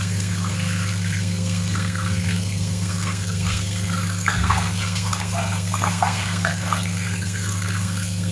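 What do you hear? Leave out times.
Bath water splashing around a ferret in a bathtub.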